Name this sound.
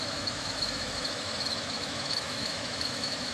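cricket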